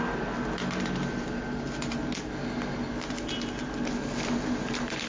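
Light clicks and rustling as cornstarch is tipped from a paper packet into a ceramic mug with a spoon in it, with a quick flurry of taps near the end.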